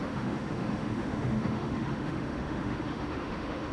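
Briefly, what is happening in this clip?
A steam locomotive working a train in the distance: a steady rumble.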